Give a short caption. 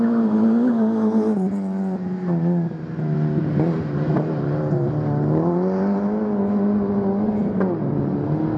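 Peugeot 106 rally car's four-cylinder engine being driven hard, its revs climbing and falling back over and over as it accelerates, shifts and lifts for the corners of the course.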